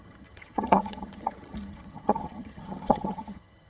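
Bumps and rustling on a live microphone, with three louder knocks, then the background noise cuts off suddenly, leaving a steady electrical hum.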